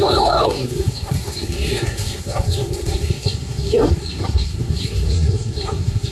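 Chickens clucking, with a drawn-out rising and falling call near the start and a short sharp one about four seconds in, over many brief high bird chirps and a steady low rumble.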